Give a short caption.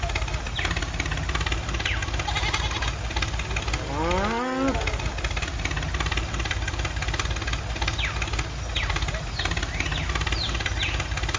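Tractor engine sound running steadily with a fast knocking beat, laid over a toy tractor.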